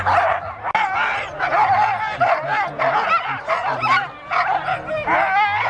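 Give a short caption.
A team of harnessed sled dogs yipping, whining and howling over one another in a continuous clamour, the excited noise of dogs held back at a race start.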